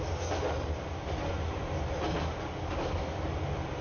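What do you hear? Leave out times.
Train running along a single track, heard from inside the cab: a steady low rumble with wheels clicking over the rail joints.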